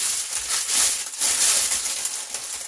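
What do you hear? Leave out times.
Cooking oil heating in a nonstick frying pan over a gas flame, a fluctuating crackling hiss full of tiny pops.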